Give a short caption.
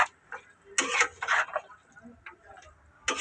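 Metal spatula stirring and scraping vegetables in milk in a non-stick pan, in about seven strokes with short pauses between.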